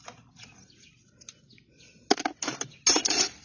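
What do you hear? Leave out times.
Metallic clicks and clatter of loosened small bolts and a wrench as the round aluminium cam-sprocket cover on a Suzuki Smash cylinder head is worked loose. Light scattered ticks.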